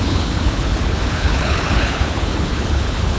Park Sorghvliet, Den Haag, Nederland - Park Sorghvliet (1/2)
Binaural recording in Park Sorghvliet, The Hague. A park with a wall around it. But city sounds still come trough.